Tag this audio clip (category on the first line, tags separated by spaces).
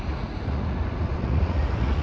Soundscapes > Urban
bus driving engine